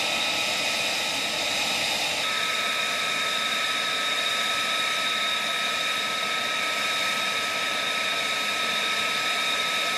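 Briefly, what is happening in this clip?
Steady high-pitched turbine whine of jet aircraft and ground equipment on a flight line, with several sustained tones over a rushing noise. The tone shifts abruptly a few times.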